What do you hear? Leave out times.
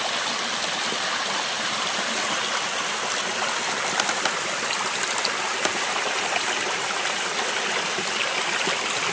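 Shallow rocky creek running over stones and small cascades, a steady wash of water.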